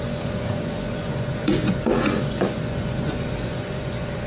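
Three short, sharp clicks in quick succession a little under two seconds in, over a faint steady hum: hands working grated coconut in an enamel plate, with fingers or the plate knocking against the enamel.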